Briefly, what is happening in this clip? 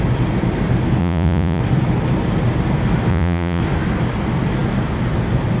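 Steady drone inside a lorry's cab at motorway speed: the diesel engine and tyres on a wet road.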